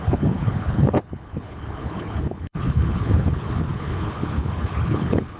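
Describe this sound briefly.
Jet airliner engines rumbling on approach and landing, mixed with gusty wind buffeting the microphone, over a faint steady whine.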